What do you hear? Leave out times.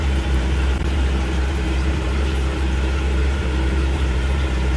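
Aquarium filter and air bubbler running: a steady low electric hum with bubbling, trickling water.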